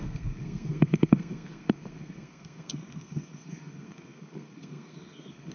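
A quick run of small sharp clicks about half a second in and one more shortly after, from hands handling the fishing line and spinner close to the microphone, over a low steady rumble.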